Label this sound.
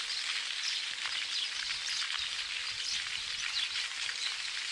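duck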